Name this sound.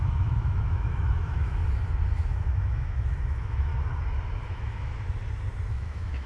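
jet engine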